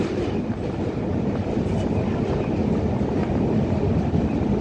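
Steady low rumble of a moving vehicle, heard from on board as it travels.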